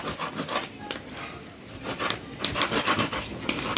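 Quick repeated rasping strokes of something being rubbed or scraped by hand. They ease off about a second in and pick up again past the middle.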